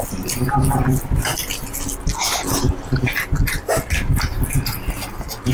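People eating rice and curry by hand from plates: repeated small clicks and taps as fingers work the food on the plates, with chewing and mouth noises.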